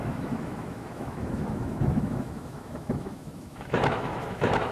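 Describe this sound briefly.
Thunderstorm.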